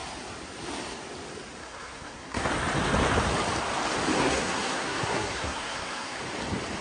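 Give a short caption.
Small waves breaking and washing up a sandy shore, with wind buffeting the microphone.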